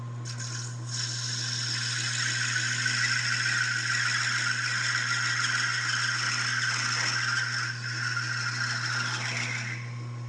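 13-inch South Bend lathe running with a steady hum while a parting tool cuts into spinning bronze bar stock, making a harsh scraping hiss from about a second in until about ten seconds, as the bushing is parted off. The motor hum cuts off at the very end.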